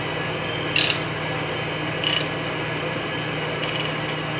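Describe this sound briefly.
A steel wrench clinking on bolts and the steel plates of a belt grinder's platen assembly as the bolts are turned. About fifteen short metallic clicks come at irregular intervals over a steady hum.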